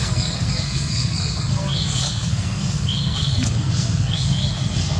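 Short high-pitched calls from an unseen animal, each rising then held briefly, repeating in pairs about once a second, over a steady low rumble.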